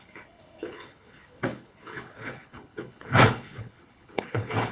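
Soft puff-puff batter being mixed by hand in a plastic bucket: irregular slaps and knocks of hand and dough against the plastic, the loudest about three and a half seconds in.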